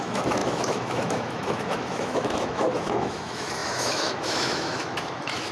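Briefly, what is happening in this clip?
Battery-powered toy passenger train running on its track: a steady rattling clatter of motor and wheels, with a few sharper clicks.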